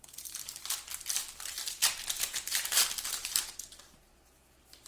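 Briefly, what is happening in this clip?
Foil trading-card pack wrappers crinkling and tearing as they are ripped open by hand, with cards being handled between the spells of rustling.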